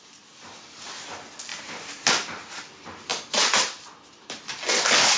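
Large cardboard box being torn and pulled open by hand: several bursts of ripping and rustling cardboard, the loudest about four and a half seconds in.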